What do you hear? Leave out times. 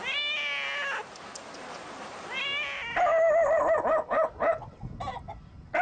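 A series of cat meows.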